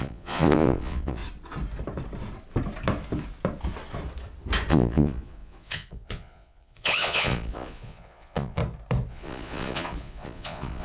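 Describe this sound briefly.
Wooden boards and table legs thunking and knocking as a hinged wooden table is put together, with a few short bursts of a power drill.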